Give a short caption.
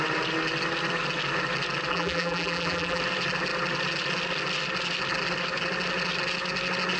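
Motorcycle engine running at speed.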